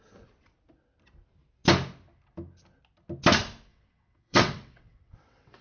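Three loud, sharp knocks on the chestnut oak cabinet over about three seconds, as the glued bracing is worked tight during clamping.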